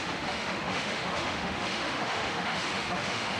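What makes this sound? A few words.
freight train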